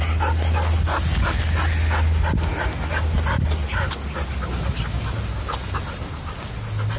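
A dog panting in quick, rhythmic breaths, over a low steady rumble.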